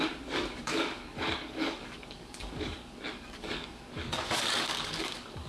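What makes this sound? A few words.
potato crisps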